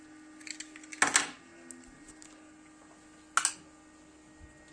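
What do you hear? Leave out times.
Steady low hum of a running LED-and-laser 'butterfly' disco effect light.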